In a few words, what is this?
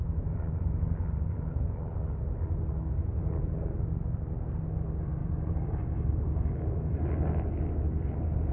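machine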